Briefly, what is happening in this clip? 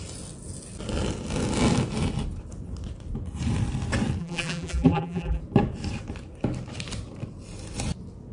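Masking tape being peeled off the edges of rough watercolor paper.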